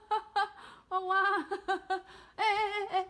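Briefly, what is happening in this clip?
A woman laughing.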